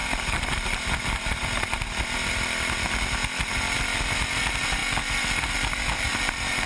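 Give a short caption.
Small single-cylinder kart engine running hard, heard from on board the kart, its pitch dropping in the turns and climbing again down the straights, over and over lap after lap.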